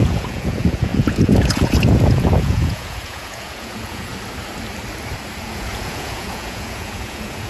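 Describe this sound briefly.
Wind buffeting the microphone in gusts over small waves washing on a sandy beach.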